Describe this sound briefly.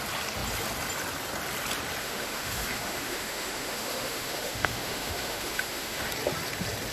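Spring water pouring from a spout in a stone wall and splashing into a shallow pool: a steady rush of running water, with a few small taps now and then.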